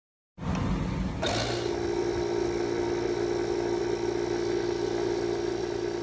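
AIRBANK portable tire inflator's small compressor running steadily, pumping air into a car tire through the hose on the valve stem. It starts under half a second in, with a sharp click just after, then holds a steady mechanical hum.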